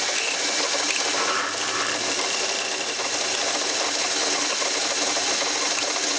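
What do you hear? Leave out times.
Drill press running steadily with an even motor hum while a small twist drill bores a cross hole through stainless steel threaded rod held in a drilling jig.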